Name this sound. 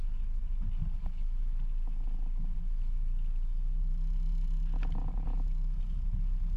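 wind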